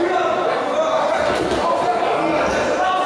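Boxing spectators in a large echoing hall shouting and talking over one another, with a few dull thuds from the boxers in the ring.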